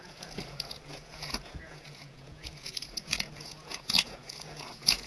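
Small cardboard box being handled and picked open by hand: irregular scratching, tapping and crinkling, with a few sharper clicks past the middle.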